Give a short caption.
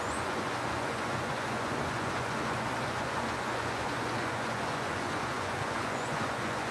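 Steady rain falling, an even constant hiss.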